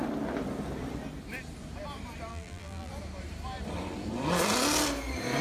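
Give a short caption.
2018 Ford Mustang GT's 5.0-litre V8 revving in repeated rising and falling sweeps during a drag-strip burnout.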